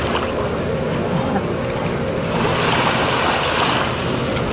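Water lapping and sloshing around kayaks on open water, with a louder stretch of splashing of about a second and a half past the middle.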